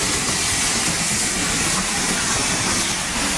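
Steam locomotive and its train moving slowly past, a loud steady hiss of steam with running train noise.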